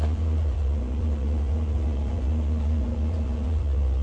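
Monster truck's engine idling steadily, a loud low-pitched drone heard from inside the cab.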